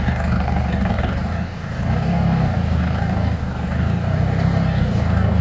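A modified Lada Niva off-roader's engine running at low revs with a steady low hum. Its note and level dip briefly about two seconds in, then pick up again.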